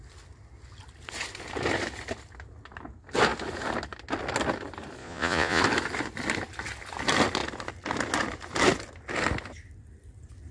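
Plastic bag rustling and crinkling in irregular bursts as a tilapia is handled into it, with dry reeds crackling underneath.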